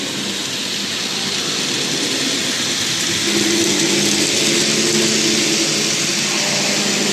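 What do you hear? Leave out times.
N gauge model train running past: a pair of model diesel locomotives hauling container wagons, a steady motor hum with the hiss of wheels on the track.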